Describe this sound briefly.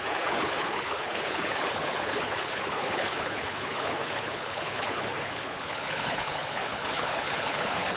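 Tidal falls: seawater rushing steadily over rocks as the tide pours through a narrow gap.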